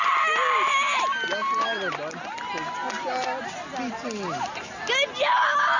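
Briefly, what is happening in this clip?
Young girls' voices shouting a cheer together.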